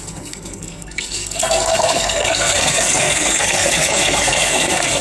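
Kitchen tap water running into a plastic bowl of rice, filling it with rinse water to wash the rice. It starts about one and a half seconds in and stops abruptly about five seconds in.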